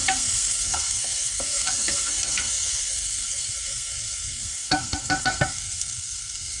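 Minced garlic sizzling in olive oil in a small saucepan as a wooden spoon stirs it, the garlic's water cooking off as it begins to brown. A quick run of sharp knocks comes about five seconds in.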